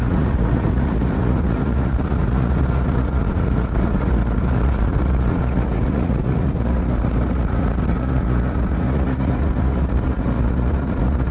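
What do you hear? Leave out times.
Yamaha MT-07 parallel-twin engine running steadily at highway speed in sixth gear, its drone mixed with heavy wind rush on the microphone.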